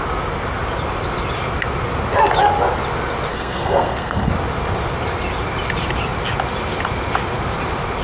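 Steady buzzing of insects in woodland. A single sharp click about one and a half seconds in is the loudest sound, and a brief cluster of scratchy sounds follows a moment later.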